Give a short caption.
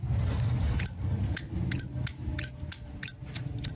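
Zippo lighter lid snapped open and shut over and over: about a dozen sharp metal clicks, some with a short high ring, from an unused lighter whose hinge and cam have never been adjusted.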